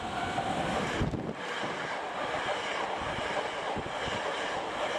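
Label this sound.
train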